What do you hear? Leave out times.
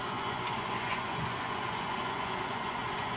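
Steady rushing noise of cooking on the stove, with a few faint light clicks of a metal spatula against the wok as tofu and vegetables in thick sauce are stirred.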